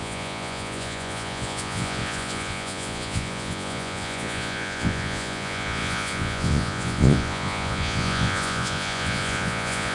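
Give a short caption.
Steam tank locomotive, the LNWR coal tank 0-6-2T, coming slowly along the platform, its steam hiss and running noise growing steadily louder as it nears.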